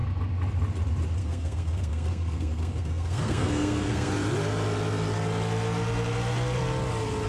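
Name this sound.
race car engine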